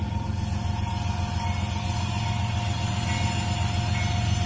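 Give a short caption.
Diesel-electric freight locomotives approaching with their engines running.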